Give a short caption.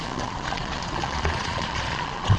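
A vehicle engine running steadily.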